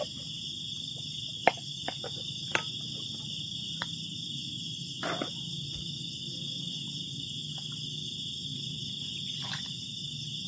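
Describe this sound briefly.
Steady high-pitched chorus of night insects, with scattered light clicks and scrapes of a rice paddle and scoop on a cooking pot and plates as rice is served.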